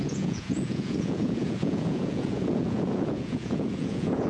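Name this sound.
hooded siskin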